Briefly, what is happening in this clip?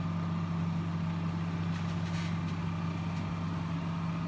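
Tata Hitachi EX 350 long reach excavator's diesel engine running at a steady working speed while the machine digs, a constant low drone.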